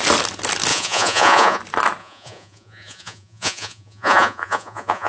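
Plastic bag of metal miniatures crinkling as it is handled and emptied, loudest just under one and a half seconds in. After a short lull come a few brief crinkles and clicks.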